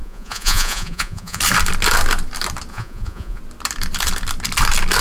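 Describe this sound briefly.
Foil-wrapped Panini Prizm trading card packs being torn open by hand, their wrappers crinkling, with cards handled and stacked.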